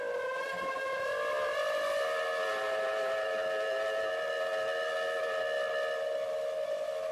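Whine of a 5-inch FPV quadcopter's iFlight XING2 2207 brushless motors spinning Dalprop Cyclone T5046C propellers in flight, heard from the camera mounted on the drone. It is a loud, steady buzzing whine that dips slightly in pitch about half a second in, then holds nearly even.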